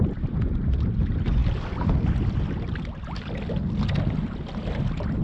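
Wind buffeting the microphone, with water slapping against a kayak hull and scattered small knocks and clicks.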